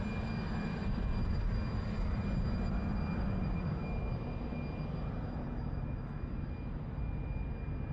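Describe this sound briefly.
Downtown street traffic ambience: a steady rush of road noise.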